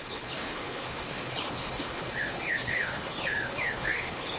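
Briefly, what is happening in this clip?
Small birds chirping in frequent short, high calls over a steady rush of flowing water.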